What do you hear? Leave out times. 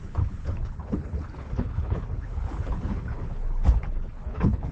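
Wind rumbling and buffeting on the microphone aboard a small boat at sea, with irregular knocks and thumps from water slapping the hull.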